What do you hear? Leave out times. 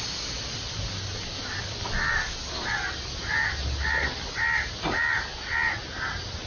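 Crows cawing over and over.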